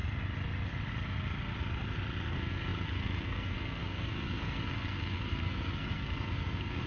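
An engine running steadily without let-up.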